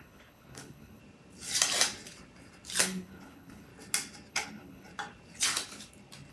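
Tape being peeled off a freshly heat-pressed sublimation tumbler: a series of short ripping and crinkling sounds, the longest a little over a second in.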